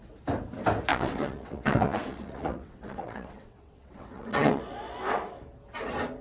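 Irregular knocks and clatter of things being handled in a wooden shed, loudest about a half to one and a half seconds in, then a few more thumps as a person climbs onto a riding mower's seat. No engine is running.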